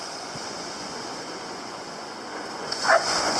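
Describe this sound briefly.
Small waves breaking and washing up a sandy beach, with wind on the microphone.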